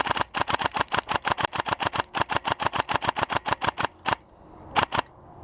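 Electric airsoft rifle firing on full auto: long bursts of sharp clicks at about ten shots a second, with two brief breaks, then two last shots about five seconds in.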